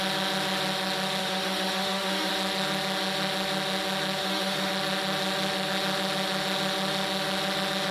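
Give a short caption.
DJI Phantom 1 quadcopter's motors and propellers running steadily in flight, heard close up through the camera on board: an even hum made of several held tones.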